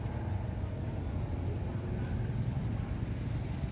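Steady low rumble of street traffic, motor vehicles running close by, with people's voices faintly beneath it.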